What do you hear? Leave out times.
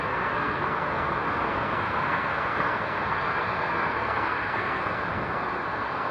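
Jet airliner engines running at taxi power close by: a loud, steady noise that holds even throughout.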